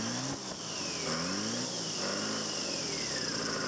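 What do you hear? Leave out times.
Detroit Diesel 4-53, a turbocharged four-cylinder two-stroke diesel with a bypass blower, idling steadily with a steady high whine over the engine note.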